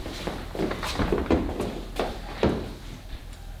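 Small children's footsteps and shoe scuffs on a wooden parquet floor: a run of irregular knocks, with a few sharper thumps.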